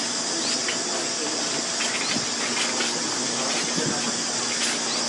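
Steady high-pitched insect chorus, with a few faint short chirps over it.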